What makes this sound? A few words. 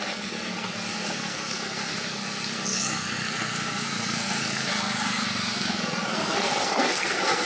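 outdoor ambience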